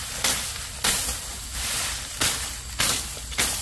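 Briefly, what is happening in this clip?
A blade chopping through lemongrass stalks.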